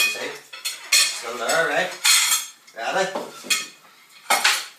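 Tableware being handled on a table: dishes, cutlery and a bottle clattering, with several sharp clinks.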